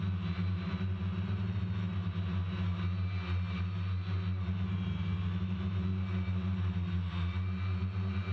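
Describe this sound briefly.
Quadcopter drone's motors and propellers humming steadily and loudly as it descends.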